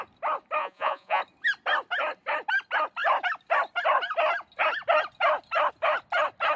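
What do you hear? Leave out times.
Beagles giving tongue on a rabbit trail.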